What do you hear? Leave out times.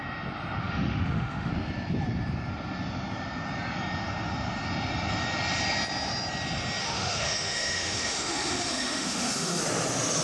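Twin-engine jet airliner on final approach, passing low overhead with a steady jet roar and whine.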